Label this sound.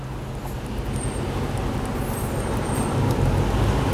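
oil filter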